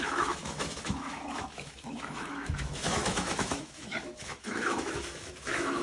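Yorkshire terrier growling while it bites and tugs at a plastic mailer package, the plastic crinkling and rustling, most densely about halfway through.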